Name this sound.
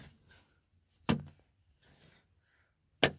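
impacts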